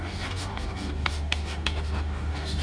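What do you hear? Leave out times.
Chalk writing on a blackboard, faint: a string of short taps and scratches as each stroke is made.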